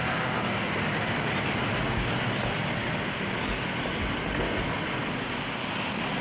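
Wind rushing over a phone microphone on a moving motorcycle, with the engine and road noise running steadily underneath.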